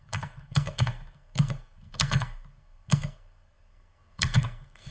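Computer keyboard being typed on: about a dozen short, sharp keystrokes in small irregular clusters, with a pause of about a second before a last pair of keystrokes near the end.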